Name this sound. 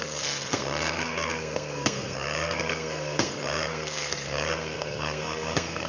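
engine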